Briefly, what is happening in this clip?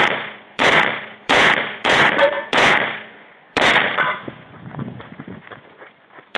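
Rapid semi-automatic pistol fire at steel plate targets.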